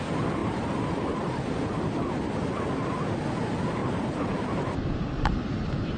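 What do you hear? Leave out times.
Rough sea surf breaking on a beach, with wind buffeting the microphone.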